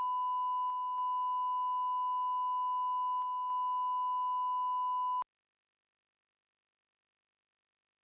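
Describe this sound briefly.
Steady 1 kHz line-up test tone that goes with colour bars.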